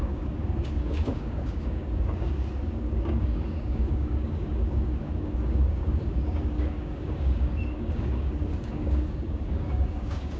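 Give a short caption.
Escalator running on the way down: a steady low mechanical rumble with a faint hum, broken by scattered sharp clicks.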